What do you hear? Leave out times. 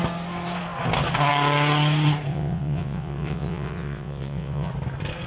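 Rally car engine at full throttle on a special stage, revving up through the gears.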